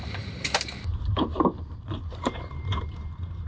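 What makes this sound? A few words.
handling noise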